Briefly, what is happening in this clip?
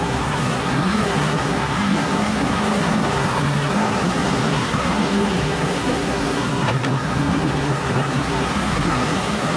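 Caterpillar excavator's diesel engine running steadily under hydraulic load as the arm and bucket dig mud from a water-filled ditch.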